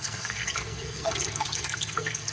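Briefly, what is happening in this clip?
Water poured gently from a bucket into a pond, trickling and splashing lightly with many small irregular drips.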